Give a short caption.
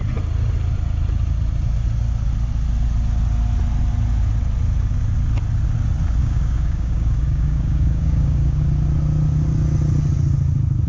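BMW E46 cars' engines idling, a steady low rumble.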